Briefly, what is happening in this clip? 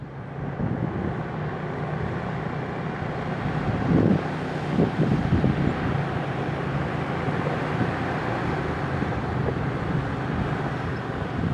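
Jeep Wrangler Unlimited Rubicon's 4.0-litre straight-six running at low speed as it crawls over a rocky trail, mixed with wind rushing on the microphone.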